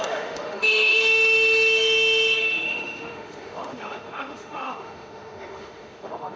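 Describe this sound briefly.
Crowd voices and shouts in a wrestling arena.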